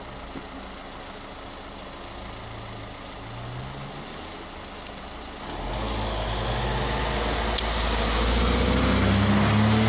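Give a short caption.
Steady high-pitched trill of crickets.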